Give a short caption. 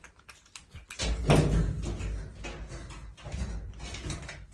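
Scattered clicks and knocks.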